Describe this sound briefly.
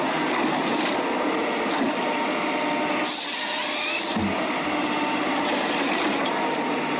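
Forestry harvester at work: a steady engine and hydraulic drone as the harvester head feeds and delimbs a felled tree.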